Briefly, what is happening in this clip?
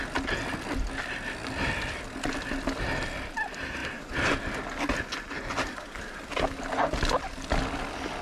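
Mountain bike ridden downhill over granite slab and gravel: tyres rolling and crunching on rock.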